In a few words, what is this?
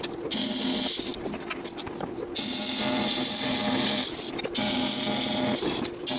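power tool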